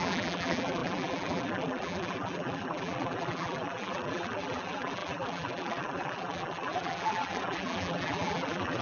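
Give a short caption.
Ocean surf breaking and washing onto a sandy beach.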